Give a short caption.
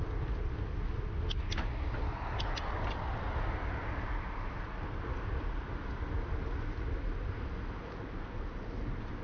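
Loud, steady wind rumble on the microphone over rolling road noise.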